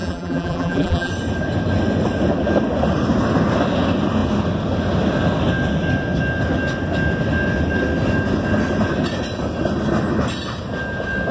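Norfolk Southern freight cars rolling past over a grade crossing: a steady rumble and clatter of steel wheels on rail, easing a little near the end as the last car goes by. A steady high tone runs alongside it.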